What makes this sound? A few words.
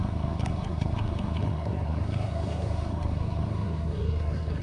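engine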